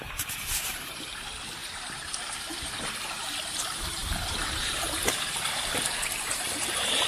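Shallow stream running over stones, a steady trickling of water.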